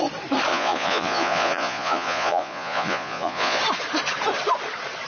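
Water splashing and sloshing as a person thrashes and lunges through a shallow stream with their arms, with short voice sounds over it.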